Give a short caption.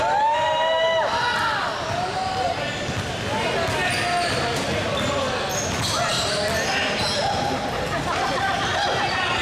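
Basketball dribbling and bouncing on a hardwood gym floor during play, with players' voices calling out, all echoing in a large hall.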